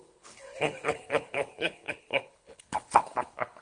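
A man snickering and chuckling, a run of short breathy bursts of laughter with a brief gap near the end.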